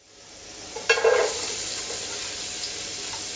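Sliced onions tipped from a plate into hot olive oil in a pot: a short burst of clatter and sizzle about half a second in, then steady sizzling. The sound drops out for a moment at the very start.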